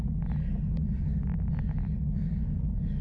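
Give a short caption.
Steady low rumble of wind buffeting the microphone of a bicycle-mounted camera on a ride, with frequent sharp ticks and clicks.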